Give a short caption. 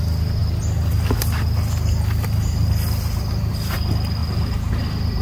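Outdoor forest ambience: a steady low rumble under a thin, steady high-pitched insect drone.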